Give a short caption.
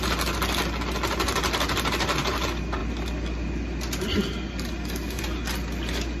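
Plastic bag of shredded cheese crinkling and rustling as the cheese is shaken out into a pot of mashed potatoes.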